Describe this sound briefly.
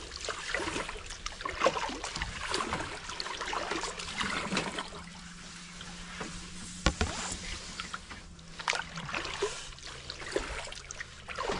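A small boat's motor hums steadily, its pitch dropping and rising a little a few times, under irregular splashing and lapping of water against the hull.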